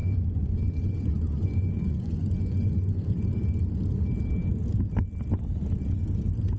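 Vehicle backup alarm beeping: one short high beep a little under every second, over a steady low rumble. Two sharp knocks about five seconds in.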